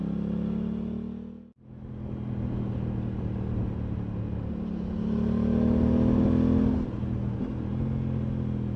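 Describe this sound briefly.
Aprilia Tuono 660 motorcycle's parallel-twin engine under way, its note rising and falling over and over as the rider accelerates and eases off through the bends.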